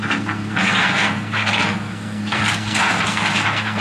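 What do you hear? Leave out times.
Hitachi tracked excavator's diesel engine running steadily while its bucket smashes through the wooden walls of a house, with repeated bursts of cracking and splintering timber.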